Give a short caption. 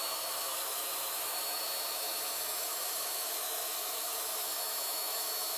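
Wagner W 550 electric HVLP paint sprayer running steadily while spraying giclee varnish onto a canvas print: an even hiss of air and spray with a thin high whine from the sprayer's turbine.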